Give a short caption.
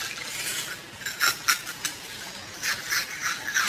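Close-miked eating sounds of a person biting and chewing a jelly-like brown donut-shaped snack: a string of short, irregular mouth smacks and clicks.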